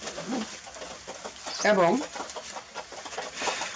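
Domestic pigeons cooing in the loft, quieter than the talk around it, with one short spoken word about two seconds in.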